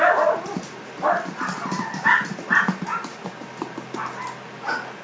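Poodle puppies play-fighting, giving a string of short, high yips with soft rustling and pawing between them.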